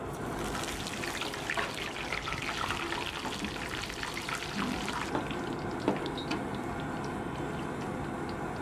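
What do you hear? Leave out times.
Curry leaves sizzling and crackling in hot deep-frying oil.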